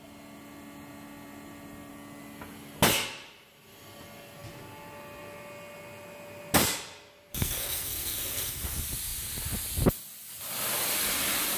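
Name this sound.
spray foam machine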